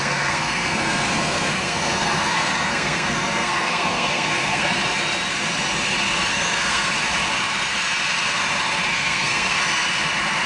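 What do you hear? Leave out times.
Boeing 737 jet engines running at low taxi power: a steady whine and rush that never spools up to takeoff thrust.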